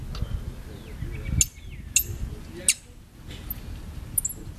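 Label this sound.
bird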